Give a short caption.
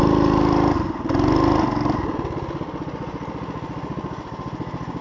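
6.5 hp Harbor Freight clone single-cylinder four-stroke engine on a Heald Super Bronc trike, running loud under throttle.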